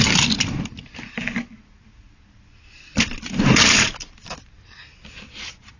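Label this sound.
toy car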